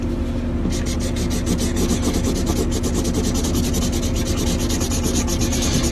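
Felt-tip marker scratching on paper in rapid short back-and-forth strokes, starting about a second in, as zigzag shapes are drawn and coloured.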